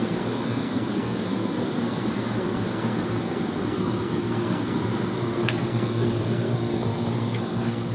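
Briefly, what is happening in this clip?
Central air-conditioning outdoor unit running, its compressor giving a steady low hum under the rush of the condenser fan.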